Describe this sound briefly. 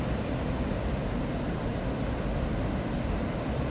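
Water rushing over a low river weir.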